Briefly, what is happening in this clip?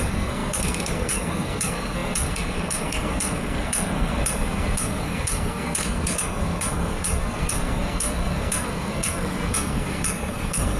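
Battery-operated jumping plush puppy toy running.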